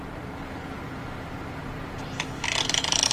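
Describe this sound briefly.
A deck of playing cards being riffled.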